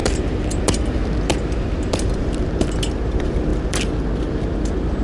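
A run of sharp clicks at a steady pace, about three every two seconds, over a low steady hum; one click about three and a half seconds in is louder than the rest.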